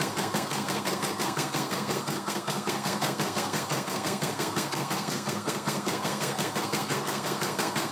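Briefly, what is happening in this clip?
CNY E900 computerized embroidery machine stitching a design, a steady, rapid run of needle strokes as the embroidery unit moves the hoop.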